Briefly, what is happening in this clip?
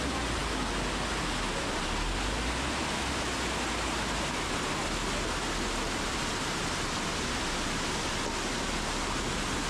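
Fast mountain stream rushing over rocks in white water: a loud, steady, unbroken rush of water close by.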